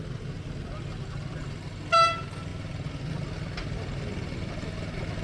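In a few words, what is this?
miniature train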